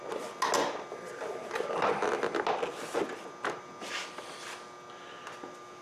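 Plastic air box and intake parts of a BMW 325i being handled and fitted by hand: several sharp clicks and knocks with scraping rubs over the first four seconds or so, then quieter.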